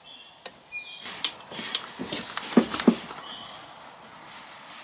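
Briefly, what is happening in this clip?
Steel wool scrubbing a wooden drawer wet with paint stripper and mineral spirits: rough, scratchy rubbing strokes.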